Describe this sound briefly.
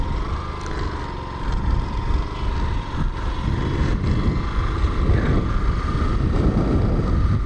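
Motorcycle under way, its engine running with low wind rumble on the microphone.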